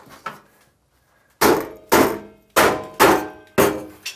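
Five sharp metal blows about half a second apart, each with a short ring, as a tool strikes the sheet-metal housing of an old bathroom ceiling exhaust fan to knock it loose from the joists.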